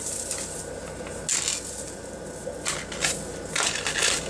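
A dark metal multi-strand chain necklace clinking and rattling as it is handled and drawn out of a clear plastic zip bag, with soft crinkles of the plastic. The sound comes as a handful of brief clinks and rustles, the loudest near the end.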